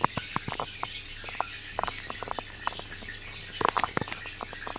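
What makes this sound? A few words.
clicks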